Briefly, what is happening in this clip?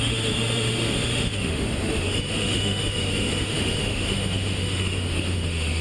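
Motorcycle engine running steadily at cruising speed with heavy wind noise on the microphone.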